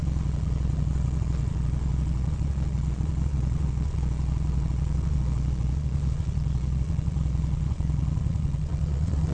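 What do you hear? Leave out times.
A vehicle engine running at a steady, unchanging pitch.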